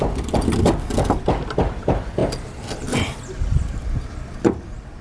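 Footsteps in sandals on corrugated fibre-cement roof sheets: irregular hollow knocks and scuffs as he steps along the roof, with one sharper knock about four and a half seconds in.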